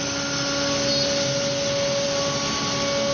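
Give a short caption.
Selexx Chief CNC router at work on a wooden panel.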